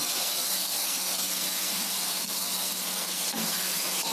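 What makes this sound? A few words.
frying food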